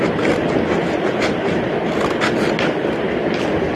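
Scissors cutting through a paper blind bag: a few faint, short snips over a steady background hiss.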